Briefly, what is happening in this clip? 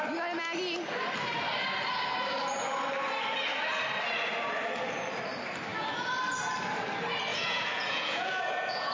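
A basketball bouncing on a hardwood gym floor during play, under the steady chatter and calls of spectators and players in a large gymnasium.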